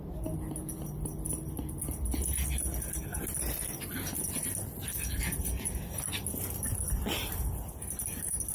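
Pug making small noises while it plays with its bone, with scattered short clicks and scuffs and one sharper click about seven seconds in.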